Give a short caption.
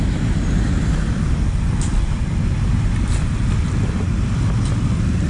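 Wind buffeting the microphone, a steady low rumble, with a few light clicks over it.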